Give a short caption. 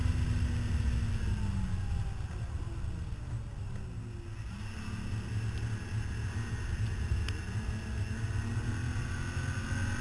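Car engine driven hard around a track.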